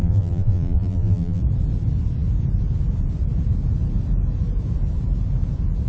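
Deep, steady rumble of a nuclear explosion, a low roar that holds at the same level throughout.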